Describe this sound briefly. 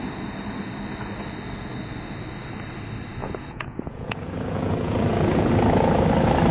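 Helicopter rotors and engine passing overhead. After a quieter stretch with faint steady high tones and a couple of clicks.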